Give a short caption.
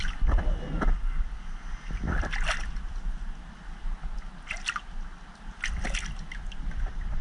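Hands sloshing and splashing in shallow seawater in irregular bursts while scooping a small crab off the bottom, over a steady low rumble.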